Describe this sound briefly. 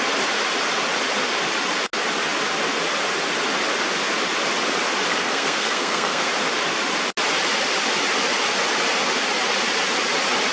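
Water pouring over a small waterfall at a rubber irrigation weir: a steady, constant rushing, broken by a few momentary gaps.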